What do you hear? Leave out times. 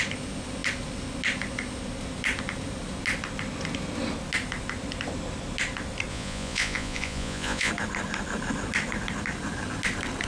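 HO-scale model steam train running along its track.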